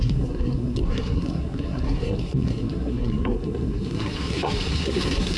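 Crab pot line hauled up hand over hand over the side of an aluminum boat, with a few sharp knocks against the hull over a steady low rumble of the boat on the water, and splashing near the end as the pot nears the surface.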